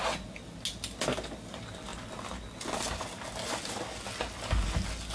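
Plastic trading card pack wrapper crinkling faintly as a pack is taken from the box and handled. A few light clicks and taps come in the first second and a half, and a soft thump comes near the end.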